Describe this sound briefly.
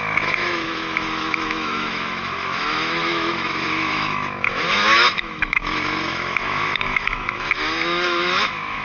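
Yamaha Banshee quad's two-stroke twin engine revving up and down over and over as the throttle is opened and closed, with occasional short knocks.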